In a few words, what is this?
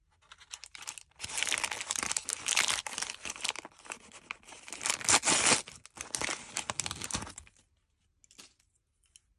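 plastic wrapper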